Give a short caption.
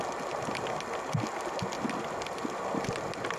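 Underwater ambience picked up by a camera in its housing: a steady hiss with many scattered sharp crackling clicks.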